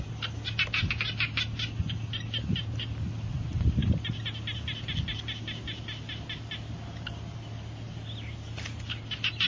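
An animal calling in rapid chirping bouts of about eight pulses a second, three bouts of one to two seconds each, over a low steady hum.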